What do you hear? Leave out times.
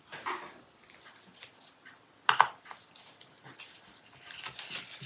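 Scattered clicks and taps of a JIS No. 1 screwdriver and gloved hands working the screws of a laptop's bottom panel.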